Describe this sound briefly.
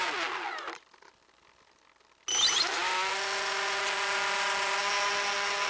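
Electric motor and propeller of an FPV RC plane.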